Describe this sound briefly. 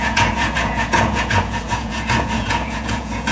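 Frozen block cheese rubbed by hand against a stainless-steel box grater.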